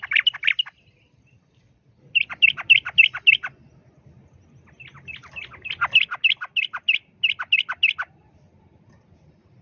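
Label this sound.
bulbul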